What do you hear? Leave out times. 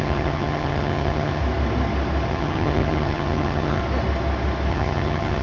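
Diesel engine of a KiHa 40 railcar idling steadily, a low even throb.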